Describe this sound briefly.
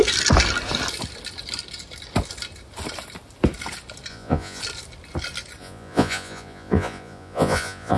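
Footsteps on rocks and dry leaves along a rocky forest trail.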